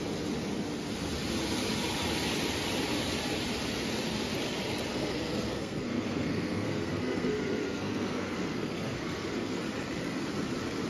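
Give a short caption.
O-gauge Lionel toy trains running on three-rail tubular track: a steady rolling rumble of metal wheels and motors.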